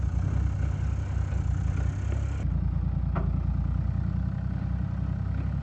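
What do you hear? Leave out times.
Toyota LandCruiser 80 series engine running steadily at low revs as the locked four-wheel drive crawls through deep ruts in low-range reduction gears.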